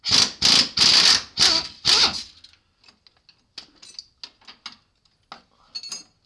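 Air impact wrench hammering in five short trigger bursts, backing out a front differential mounting bolt. After it, light metallic clicks and rattles as the bolt and tool are handled.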